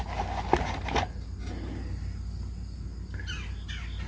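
A few soft clicks and rustles from small objects being handled, bunched in the first second and a half, then a low steady background.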